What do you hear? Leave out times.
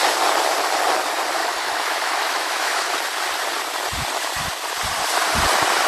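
Surf: small waves breaking and washing up a sandy beach in a steady hiss.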